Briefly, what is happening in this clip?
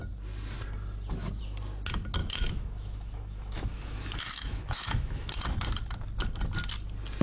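Steel hand tools and parts clinking and knocking as a stud extractor and ratchet are worked on an A-Series cylinder head stud.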